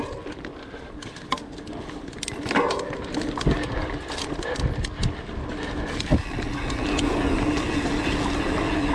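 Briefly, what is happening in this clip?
Mountain bike ridden fast along a dirt singletrack: tyres rumbling on the trail and the bike rattling over bumps, with wind buffeting the microphone.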